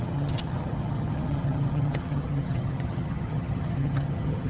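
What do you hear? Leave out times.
Road and engine noise of a car being driven, heard from inside the car.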